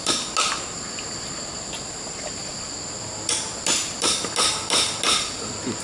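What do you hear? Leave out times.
Hammer driving nails into upright wooden planks.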